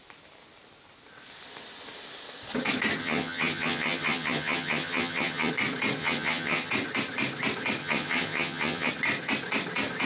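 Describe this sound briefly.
Handmade glass model steam engine running.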